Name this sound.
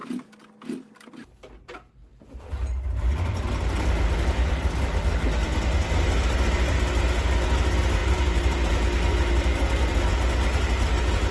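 snowmobile engine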